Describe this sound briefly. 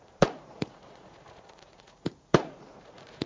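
A Red Baron 'Gigantisches Sternenmeer' 19-shot consumer fireworks battery firing its shells one after another.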